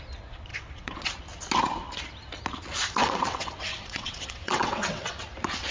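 Tennis rally on a hard court: three sharp pops of the ball off the rackets and the court surface, about a second and a half apart, with faint clicks of footwork between them.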